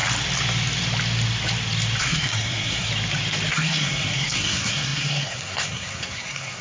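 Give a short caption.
Water trickling and splashing, with many scattered light clicks and a steady low rumble underneath.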